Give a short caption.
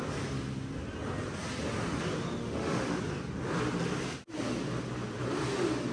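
A performance engine revving hard over and over, its pitch rising and falling with each blip of the throttle.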